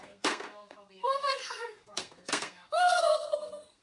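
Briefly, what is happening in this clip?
Balls striking a toy Skee-Ball board.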